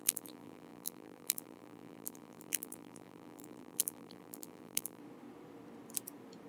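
Plastic mechanical keyboard switches (Boba U4T) being pressed into a metal-and-FR4 switch plate and Kailh hotswap sockets, giving irregular sharp clicks as each one snaps in, more than a dozen, over a faint steady hum.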